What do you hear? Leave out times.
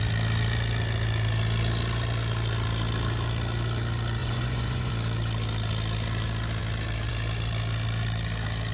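Vintage farm tractor engine running steadily under load while pulling a weight sled.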